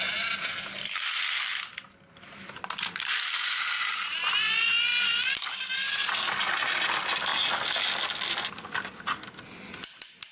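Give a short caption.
Small stones scraping and rattling as a plastic toy wheel loader's bucket scoops them off concrete and tips them into a plastic toy dump truck bed, in spells broken by short pauses.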